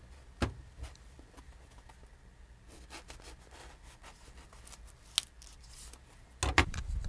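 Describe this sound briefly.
A knife cutting a crusty bread loaf on a wooden cutting board.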